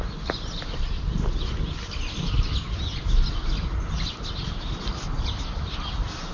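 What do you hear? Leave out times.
Small birds chirping on and off in the background, over soft rustling and rubbing as a hand strokes a cat lying against a jacket close to a chest-worn camera's microphone.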